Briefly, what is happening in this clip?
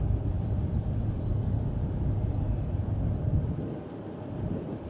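Low rumble of a jet airliner's engines, steady.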